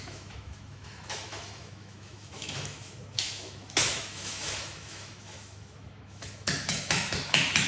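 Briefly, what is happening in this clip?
Handling noise: rustling and tapping of cloth and packaging.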